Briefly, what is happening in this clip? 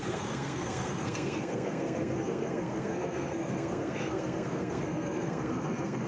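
Fishing boat's engine running steadily and loud, a constant mechanical noise with a steady hum under it.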